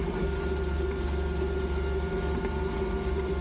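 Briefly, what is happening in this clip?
Kubota B2320 compact tractor's three-cylinder diesel engine running steadily under load while it pulls a grading scraper through loose dirt.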